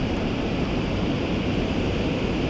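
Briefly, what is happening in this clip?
Steady rushing noise of wind on the microphone mixed with ocean surf, unchanging throughout.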